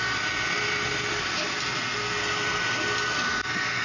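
xTool D1 desktop diode laser engraver with its steady fan-like hum, and a faint motor tone that comes and goes in short stretches as the gantry moves the laser head to trace the frame outline before engraving.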